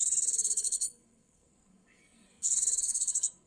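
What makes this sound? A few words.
white-eye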